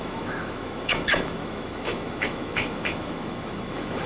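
A person making short, sharp kissing clicks with the lips to call a deer: two loud ones about a second in, then a few fainter ones at even spacing.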